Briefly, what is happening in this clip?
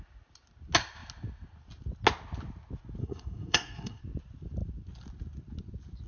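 Hatchet chopping into a tree trunk.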